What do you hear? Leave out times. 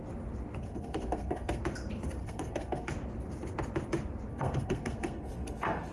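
Light, irregular clicks and taps from a small knife cutting slits into the dough top of a pie in a metal pan.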